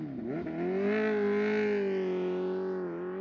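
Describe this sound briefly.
Supercharged inline-four engine of a Kawasaki Ninja H2 revved in sharp blips.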